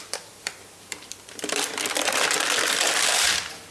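Baking paper crinkling for about two seconds as a baked gingerbread sheet is handled on it, after a few light clicks.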